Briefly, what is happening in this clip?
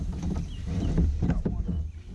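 Wind buffeting the microphone in a low rumble.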